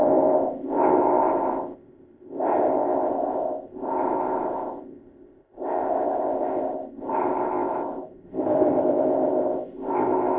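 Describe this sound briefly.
Breath sounds heard through a stethoscope.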